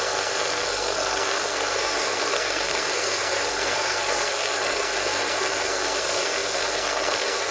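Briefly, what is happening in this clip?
Bench grinder's wire wheel spinning with a rusty M1891 Mosin-Nagant socket bayonet blade held against it: a steady scratchy hiss of the steel bristles scouring rust off the pitted blade over the motor's hum.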